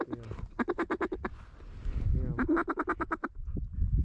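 Duck call blown in fast runs of quacks imitating a mallard hen: a short burst at the start, then a run about a second in and another near three seconds in.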